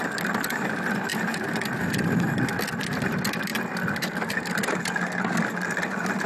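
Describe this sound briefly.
Hard plastic wheels of a Little Tikes Cozy Coupe ride-on toy car rolling over asphalt as it is pushed: a continuous rumbling rattle with many scattered clicks.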